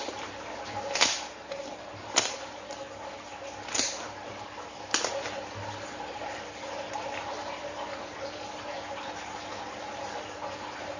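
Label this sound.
slime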